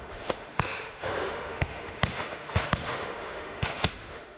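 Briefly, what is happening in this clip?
Shotguns firing on a driven pheasant shoot.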